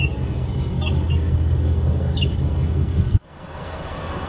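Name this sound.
boat engine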